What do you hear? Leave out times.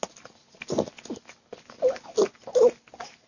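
Pug snorting and snuffling with its nose to the carpet as it eats treat crumbs, in irregular bursts with short pauses between them. The noisy breathing is typical of the breed's short, flat-faced airway.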